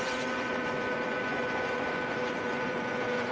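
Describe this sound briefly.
Suzuki GSX-R1000 superbike's inline-four engine running at steady high revs, its note drifting slowly lower, with wind rushing.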